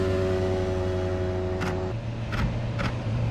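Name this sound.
passing traffic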